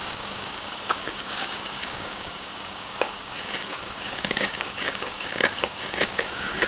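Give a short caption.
Spoon knife slicing shavings from the bowl of a green maple spoon.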